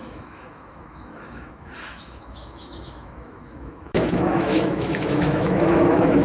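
Birds chirping faintly in the trees. About four seconds in, a much louder steady rumble of an aircraft flying overhead sets in abruptly and carries on.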